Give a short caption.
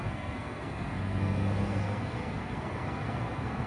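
City road traffic: a steady hum of cars on the street.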